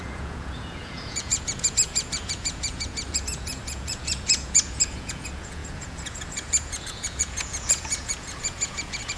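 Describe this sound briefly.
Great spotted woodpecker nestlings calling from the nest hole in a fast, unbroken chatter of short high notes.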